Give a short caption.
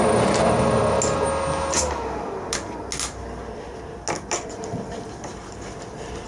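Milling machine spindle running down after switch-off.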